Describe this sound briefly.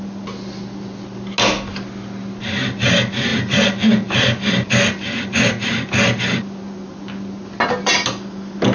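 Small hand saw cutting a slot into a pine lure blank held in a bench vise.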